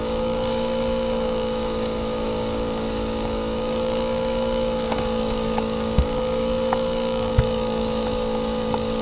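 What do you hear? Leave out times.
Steady electrical hum, made of a couple of steady tones.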